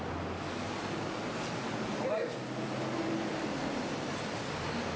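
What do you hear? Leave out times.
Steady rumble of road traffic.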